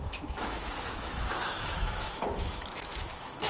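Aerosol spray-paint can giving two short hissing sprays about halfway through, over a steady low outdoor rumble.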